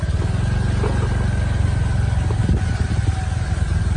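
A vehicle engine running steadily and close by, with a single thump about two and a half seconds in.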